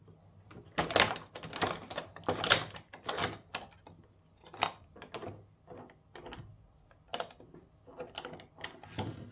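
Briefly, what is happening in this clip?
A SuperTech spin-on oil filter being turned in a hand oil filter cutter.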